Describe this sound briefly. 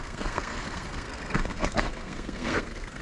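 Electric mountain bike riding over rough trail: steady tyre and rolling noise with frequent irregular knocks and rattles from the bike as it hits the ground.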